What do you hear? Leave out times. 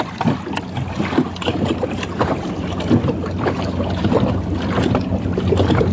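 Waves lapping and knocking against the hull of a small outrigger boat on choppy water, with wind on the microphone. A steady low hum runs underneath.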